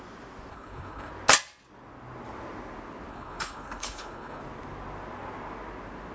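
A single sharp shot from an air rifle firing a pellet about a second in, followed about two seconds later by a few light clicks.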